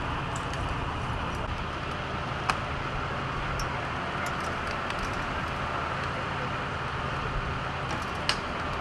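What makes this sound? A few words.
vehicle idling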